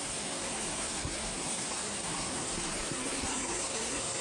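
Steady rush of falling water, an even hiss with no change, and a couple of soft low knocks partway through.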